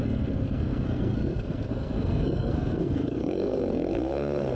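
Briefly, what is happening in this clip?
Dirt bike engine heard from on board while riding, its pitch rising and falling over and over as the throttle opens and closes.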